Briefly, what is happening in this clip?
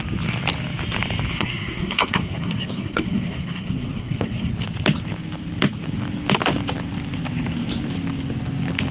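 Axe striking and splitting firewood rounds on a chopping block.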